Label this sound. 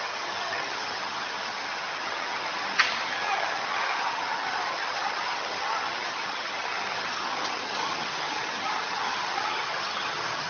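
ambient noise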